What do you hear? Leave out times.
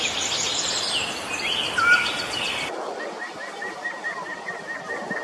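Wild birds calling.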